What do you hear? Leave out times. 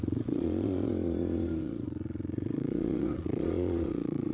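Honda Tornado 250 single-cylinder four-stroke dirt bike.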